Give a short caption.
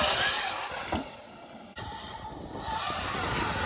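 Sur-Ron electric dirt bike's motor whining, its pitch rising and falling as the rider works the throttle, over a rushing noise.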